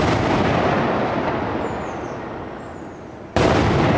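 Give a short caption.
Daytime aerial firework shells bursting.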